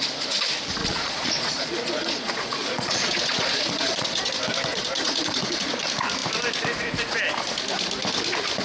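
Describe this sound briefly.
A basketball being dribbled and bounced on an outdoor court, with repeated sharp bounces mixed with the scuff and slap of sneakers as players run. Players' voices call out indistinctly throughout.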